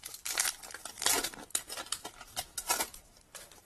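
Foil wrapper of a baseball card pack being torn open by hand, crinkling in a string of irregular crackles that die away near the end.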